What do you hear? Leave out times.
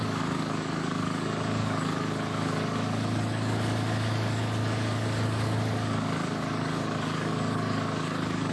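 Multi-purpose chopper-shredder machine running.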